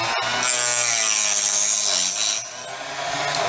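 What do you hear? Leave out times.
Mini cut-off saw switched on, its small motor whining and dropping in pitch as the blade cuts through a thin brass tube.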